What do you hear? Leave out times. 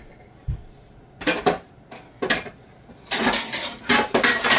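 Dishes and cutlery being handled in a kitchen.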